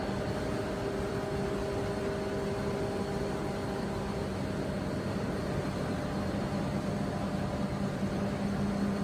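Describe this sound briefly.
Vishal 435 combine harvester running steadily while cutting wheat: a constant engine drone over the clatter of its working machinery, with a thin high whine.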